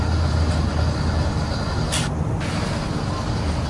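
Steady low engine-like rumble in the background, with a brief hissing rustle about two seconds in.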